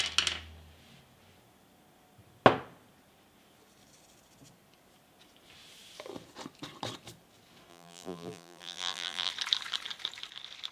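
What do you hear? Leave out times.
Small steel sleeves from a pipe cutter being handled on a wooden workbench: a few sharp clicks and a short clatter as the metal parts are set down.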